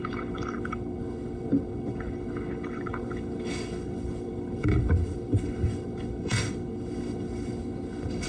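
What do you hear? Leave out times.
A plastic coffee-creamer bottle with a flip cap and a ceramic mug being handled: small clicks and rustles, creamer poured into the mug.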